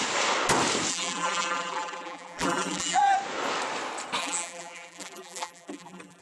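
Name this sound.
gunshot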